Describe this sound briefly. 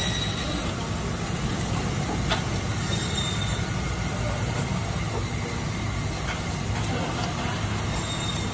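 Steady mechanical background hum.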